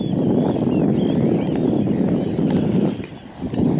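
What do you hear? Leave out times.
A large flock of waders, knot among them, calling in flight: a continuous scatter of short, arched chirps from many birds.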